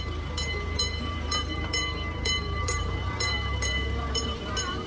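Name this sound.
miniature train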